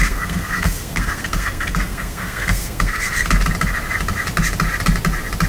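Pen stylus writing on a tablet: faint scratching strokes with small taps, stopping and starting as words are handwritten.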